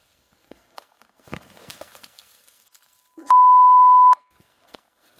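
A loud, steady 1 kHz bleep tone lasting just under a second, switched on and off abruptly about three seconds in. Faint scrapes and knocks come before and after it.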